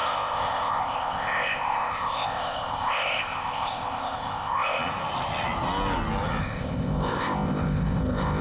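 Wildebeest herd grunting and calling, the calls coming over and over and growing deeper and stronger after about six seconds, with a steady high insect trill behind.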